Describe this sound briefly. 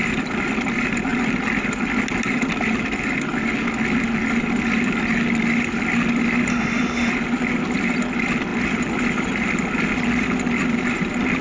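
Steady road and wind noise of a bicycle rolling along a paved street.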